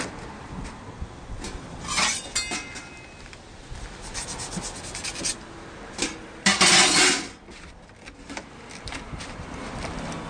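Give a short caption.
A foil-wrapped baked potato being cut and opened in a paper food tray on a stainless steel counter: aluminium foil crinkling and paper rustling, with scattered clinks of metal.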